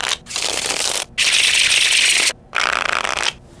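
A deck of playing cards being shuffled, in four riffling runs of about a second each with short breaks between.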